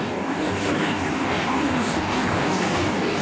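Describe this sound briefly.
Keisei 3000 series electric commuter train running at speed, heard from inside the passenger car: steady noise of wheels on rails.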